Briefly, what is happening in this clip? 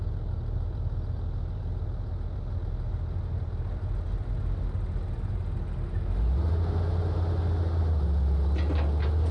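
Caterpillar 320 hydraulic excavator's diesel engine running under load with a steady low drone.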